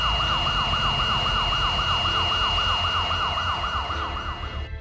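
Police car siren wailing in fast rising-and-falling sweeps, about five or six a second, over a low rumble, with a steady high tone alongside. It cuts off abruptly near the end.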